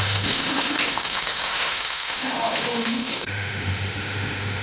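Shami kebabs, fried from frozen, sizzling and crackling in hot oil on a flat griddle. The sizzle cuts off suddenly about three and a half seconds in, leaving a quieter steady hum.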